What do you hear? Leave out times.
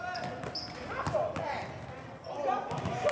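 Basketball game in a gym: a basketball bouncing on the court floor under continuous chatter from players and spectators.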